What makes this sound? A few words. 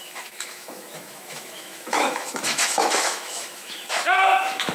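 tennis ball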